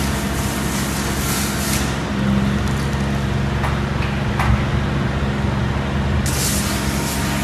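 Pressure washer spraying high-pressure water at the tops of the columns, a hissing spray over the machine's steady low hum. The spray hiss drops out for a few seconds partway through and comes back near the end, while the hum carries on.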